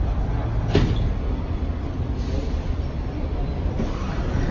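Steady low rumble of road traffic and idling buses at an airport terminal curb, with a single sharp knock about a second in.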